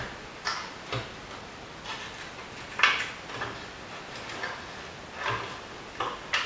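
Irregular clicks and short scrapes of a utensil against the container and bowl as heated beef stew is emptied into a bowl, about a dozen sharp knocks spaced unevenly.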